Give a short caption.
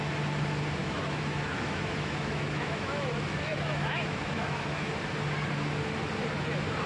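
Steady background hubbub in an aquarium hall: indistinct voices of visitors over a constant rushing noise.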